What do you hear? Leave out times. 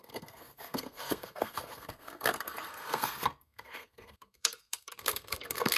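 Toy packaging being torn open and crinkled by hand.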